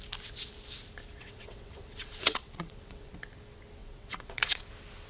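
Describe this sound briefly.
A small folded paper slip drawn from a jar being unfolded between the fingers: a scatter of short paper crinkles and rustles.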